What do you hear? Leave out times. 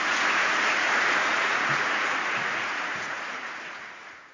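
Audience applauding.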